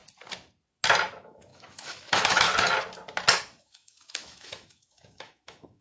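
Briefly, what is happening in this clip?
A Mora knife cutting the cellophane shrink-wrap on a cassette box set: scattered clicks and taps of the blade and fingers on the plastic cases.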